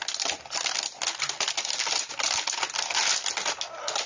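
Clear plastic toy packaging crackling and clicking rapidly as a figure is worked free of it by hand.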